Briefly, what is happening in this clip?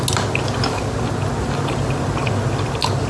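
A man chewing a mouthful of beef steak, with a few faint mouth clicks. A steady low hum runs underneath.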